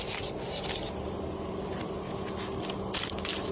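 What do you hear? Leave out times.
Silver duct tape crackling as it is torn, pressed onto a sandal sole and snipped with scissors: scattered sharp crackles and snips.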